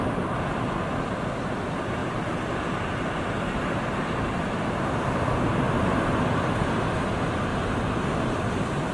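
Steady wash of small surf breaking on the shore, with wind buffeting the microphone.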